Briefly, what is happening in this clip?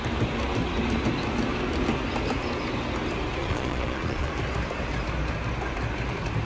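HO-scale model train, a Santa Fe Super Chief led by F7 diesels, running along the layout track with light, irregular clicking of wheels over rail joints, over a steady background hum.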